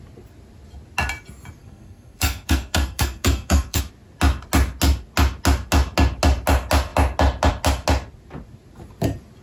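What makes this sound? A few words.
foil wrapper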